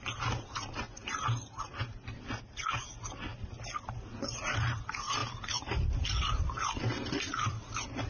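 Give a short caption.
Close-up crunching and crackling of freezer frost, a dense irregular run of crisp crunches with dull low thuds, starting after a brief silent gap.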